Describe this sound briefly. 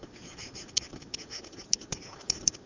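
Stylus writing on a tablet surface: faint, irregular quick taps and short scratches of handwritten pen strokes.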